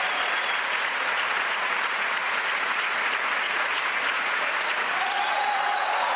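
Theatre audience applauding: dense, steady clapping that does not let up.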